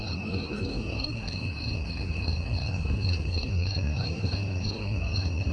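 Night insects chirping: a steady high trill with a second insect chirping about three times a second over it. A low rumble runs underneath.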